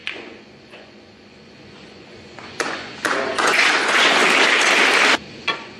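Snooker balls clicking as the break-off is played: the cue strikes the cue ball and it knocks into the pack of reds. Then audience applause that cuts off suddenly, followed by a single sharp click of a cue striking a ball.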